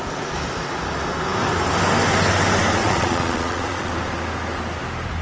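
1990 Jeep Wrangler with its 4.2-litre inline six driving past on the road, getting louder to a peak about two seconds in, then fading as it pulls away.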